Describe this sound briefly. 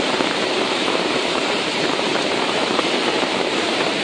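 Overflowing river in flash flood: a torrent of muddy floodwater rushing past in a steady, unbroken wash of noise.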